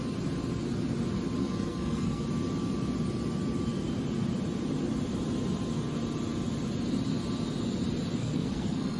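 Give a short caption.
Hydraulic scrap metal baler running: a steady hum from its motor and pump.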